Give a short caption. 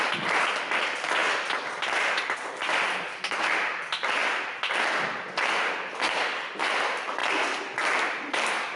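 Concert-hall audience applauding continuously.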